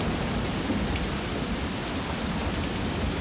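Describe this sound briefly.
Heavy rain pattering steadily on pavement, puddles and leaves.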